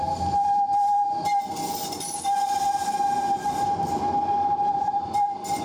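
Tram wheels squealing as a low-floor tram takes the tight curve of a turning loop close by: one steady high squeal over the rumble of the wheels, with a couple of clunks from the rails. The squeal stops near the end.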